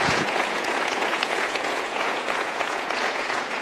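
Audience applauding: dense, steady clapping from a large crowd of seated people, dying away at the end.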